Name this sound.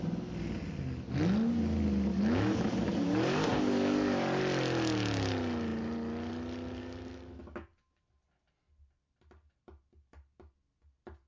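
car engine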